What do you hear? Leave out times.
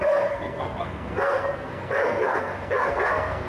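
A dog barking.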